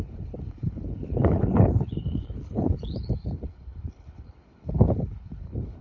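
Wind buffeting the microphone in irregular low rumbles, strongest about one and a half seconds in and again near the end, with a few faint bird chirps in the background.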